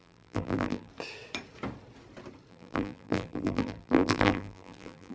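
Metal side cover panel of a Dell Precision T5500 tower being fitted back onto the case: a run of knocks, clatters and scrapes that starts about half a second in as the panel is lowered, slid and pressed into place, with the sharpest knocks near the end.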